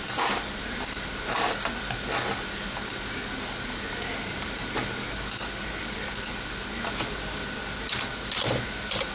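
Irregular clicks and taps from a computer being operated by hand, a few near the start, one in the middle and a cluster near the end, over a faint steady hum.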